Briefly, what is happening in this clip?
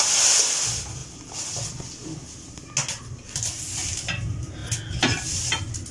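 Straw fire crackling and hissing under a dome-shaped iron roti griddle, with a few sharp metallic clicks from tongs or a poker on the iron.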